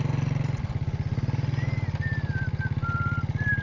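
Small motorbike engine running steadily while the bike is ridden, its exhaust pulsing evenly. From about halfway, a few thin whistled notes are heard at different pitches, some level and some falling.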